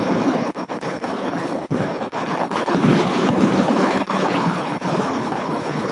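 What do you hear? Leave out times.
Aerial firework shells bursting at a fireworks display.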